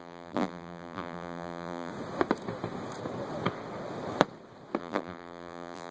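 Aerial fireworks shells bursting, about ten sharp bangs at uneven intervals, some in quick pairs. A steady rushing noise runs under them and drops away about four seconds in.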